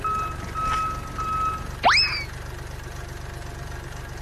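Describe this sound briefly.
Diesel tractor engine running steadily.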